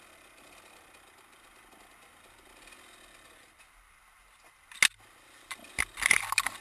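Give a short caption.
Yamaha WR200 two-stroke enduro engine running along under throttle, its pitch rising and falling.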